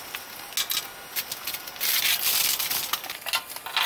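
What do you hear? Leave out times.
MIG welding the Dana 44's nodular-iron inner C knuckle to the axle tube with mild-steel wire: the arc crackles and sizzles in stop-start runs, spatter popping sharply, with short pauses between beads.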